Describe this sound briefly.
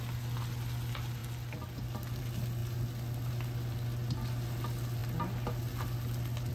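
Pork neck bones sizzling as they brown in a hot stainless steel pan, stirred with a spatula that clicks and scrapes against the metal.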